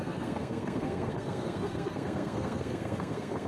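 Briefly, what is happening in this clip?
Steady running noise of a passenger train coach at about 65 to 70 km/h: wheels on the rails and rushing air at the coach's doorway.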